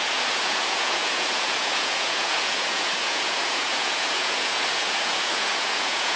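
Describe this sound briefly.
Waterfall pouring down a rock face.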